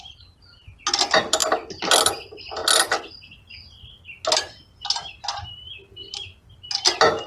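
Socket ratchet wrench clicking in several short bursts with pauses between, as a nut on the air-filter base plate of a Briggs & Stratton generator engine is tightened.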